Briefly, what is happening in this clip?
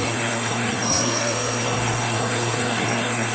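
Steady low hum and even noise of automated battery-production-line machinery, with a few faint ticks over it.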